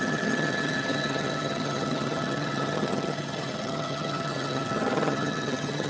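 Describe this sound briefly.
Helicopter in flight heard from inside the cabin: steady engine and rotor noise with a held whine over a low rumble.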